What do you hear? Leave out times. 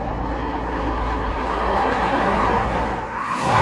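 Audi e-tron electric SUV driving past.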